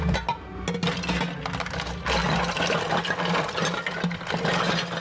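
Glass beer bottles and aluminium cans clinking and clattering against each other in a cooler as a hand rummages through them, a rapid irregular run of clinks, over a steady low hum.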